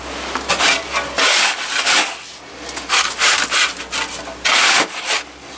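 Hands scraping and spreading sand over celery roots in a wooden sandbox: a run of short, irregular scrapes, the loudest about four and a half seconds in.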